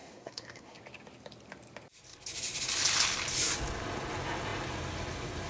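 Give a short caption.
Coarse sea salt sprinkled over spring cabbage leaves in a stainless steel colander.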